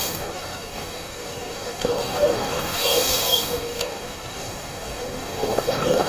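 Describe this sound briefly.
Scuba diver breathing through a regulator underwater.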